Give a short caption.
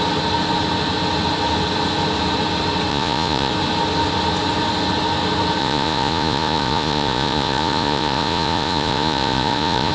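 Steady hum and whine of a VL80 electric locomotive's running auxiliary machines and electrical equipment, heard inside the cab. A few light clicks break in.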